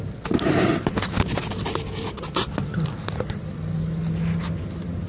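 Handling noise on a workbench: a few sharp clicks and taps with short bouts of scraping as a small plastic-cased PTC thermistor and multimeter test leads are moved about.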